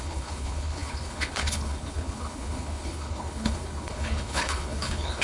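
Steady low hum, with one sharp click about a second in and a few lighter clicks and taps near the end as makeup items are handled.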